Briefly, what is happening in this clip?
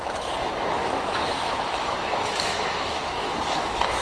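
Ice hockey play: skates scraping and carving on the ice, with sticks and puck clacking now and then and a few sharp cracks among them.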